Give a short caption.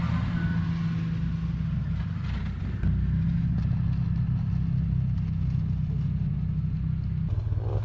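Snowmobile engine running at speed, heard from the rider's seat: a steady drone whose pitch steps up and down as the throttle changes.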